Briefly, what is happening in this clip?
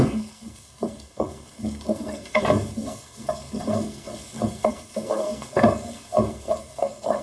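Spatula stirring food in a stone-coated frying pan over a gas flame: irregular scrapes and light knocks against the pan over a steady frying sizzle.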